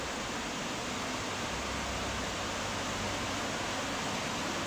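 Small river waterfall pouring over boulders into a pool: a steady, loud rush of water with no change.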